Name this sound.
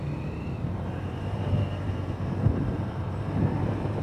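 motorcycle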